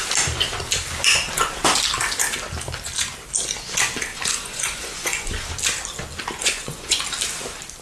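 Wet eating sounds: chewing and lip smacking while fish in pepper soup is picked apart by hand, a run of scattered soft clicks and squelches with one sharper knock about a second in.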